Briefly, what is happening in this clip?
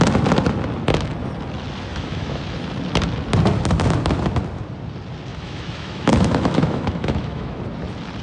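Aerial fireworks shells bursting in a display.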